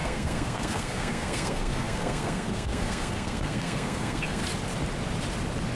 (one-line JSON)
{"date": "2011-07-08 18:02:00", "description": "Zugangsweg zum Alphotel, der Mond soll hier betörend scheinen, noch ist es ein wenig bedeckt, doch heute ist Halbmond, wird werden sehen, die Luft ist geschmeidig udn rein", "latitude": "46.41", "longitude": "7.77", "altitude": "2048", "timezone": "Europe/Zurich"}